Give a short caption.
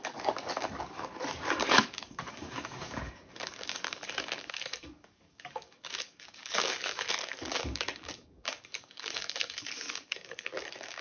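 Crinkling and tearing of a Tokidoki blind-box figure's wrapping as it is opened by hand. It comes in long stretches of dense crackling with short pauses.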